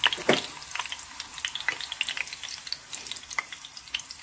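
Hollowed-out zucchini frying in hot oil in a pan, the oil sizzling with scattered crackles and pops. A couple of louder pops come in the first second, and the crackling thins out toward the end.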